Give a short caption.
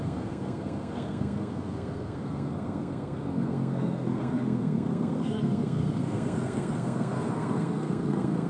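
Road traffic and voices at a railway level crossing.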